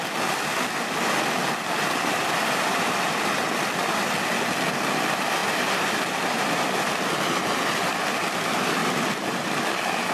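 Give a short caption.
Long strings of firecrackers going off in a dense, unbroken crackle that hardly lets up.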